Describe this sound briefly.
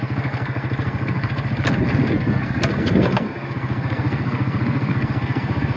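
An engine running steadily at idle, with a fast, even pulse.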